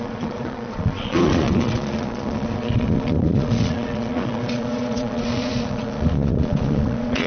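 Louvred sheet-metal access door of a Cummins generator enclosure being opened, with a loud clatter about a second in and a couple of softer knocks later. A steady low hum runs underneath.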